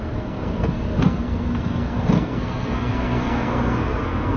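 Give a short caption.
City street traffic heard from a moving bicycle.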